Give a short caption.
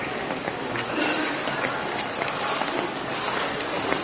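Indistinct talk of several people walking through a hall, with footsteps and scattered knocks and clicks.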